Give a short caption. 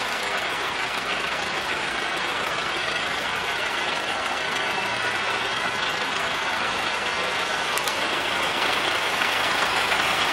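GAZ-3309 truck's MMZ D-245 four-cylinder diesel idling steadily.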